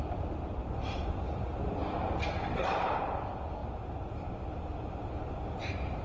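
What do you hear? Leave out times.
Concert-hall room noise in a pause with no playing: a steady low rumble with a few brief rustles and knocks as the string orchestra settles.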